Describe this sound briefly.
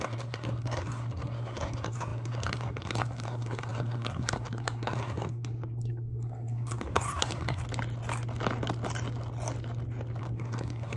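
Close-up crunching and chewing of crunchy hot-Cheetos-style corn snacks (Durkio's Flames Hot Crunchables), in many short crackling bites.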